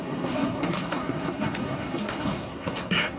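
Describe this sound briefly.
Caterpillar hydraulic excavator's diesel engine running steadily while its bucket works a concrete block wall in a demolition.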